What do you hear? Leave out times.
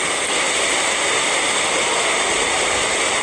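Torrential rain pouring down steadily, an even, dense hiss with no break.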